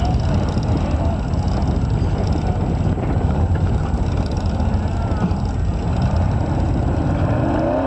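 Off-road vehicle engine running steadily, a continuous low rumble.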